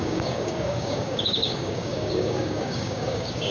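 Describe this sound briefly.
Songbirds singing.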